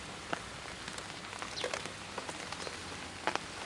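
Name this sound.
outdoor ambience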